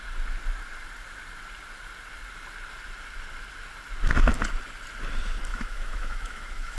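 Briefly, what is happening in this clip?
Small stream flowing steadily over a shallow bed, with a low rumble.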